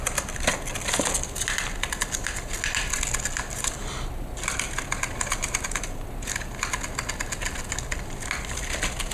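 Gerbil gnawing and shredding a cardboard toilet paper tube: rapid crisp clicks in quick bursts, broken by a couple of short pauses.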